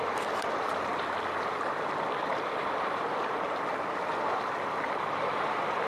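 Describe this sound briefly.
Steady rush and lapping of seawater along the hull of a boat out on open water. Three short sharp sounds break through.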